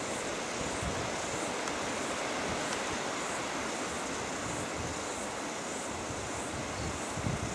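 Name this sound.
ambient noise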